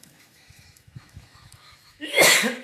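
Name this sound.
cough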